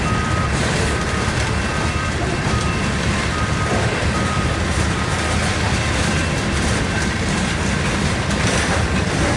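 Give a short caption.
Freight train cars rolling past close by: a steady rumble and rattle of steel wheels on the rails with scattered clanks.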